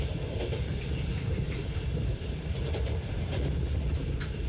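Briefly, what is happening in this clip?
Passenger train running along the track, heard from inside the carriage: a steady low rumble with a few faint clicks scattered through it.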